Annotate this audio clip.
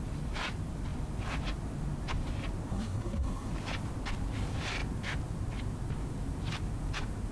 Sandy Footsteps and scrapes
Walking sounds through sand
feet, foot, footstep, footsteps, sand, step, steps, walk, walking